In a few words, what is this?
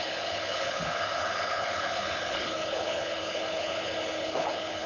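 heat tool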